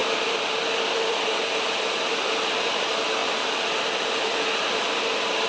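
Hair dryer running steadily: an even rushing hiss with a constant hum underneath.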